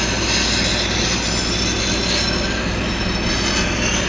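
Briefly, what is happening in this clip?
Steel sword blade being stroked along a wet 1000-grit sharpening stone.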